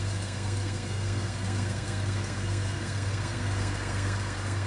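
Room tone: a steady low hum under faint, even background noise.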